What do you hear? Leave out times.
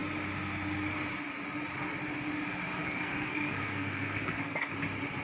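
Komatsu long-reach hydraulic crawler excavator running steadily under load, diesel engine and hydraulics giving a constant drone with a high whine, while it digs and moves excavated soil.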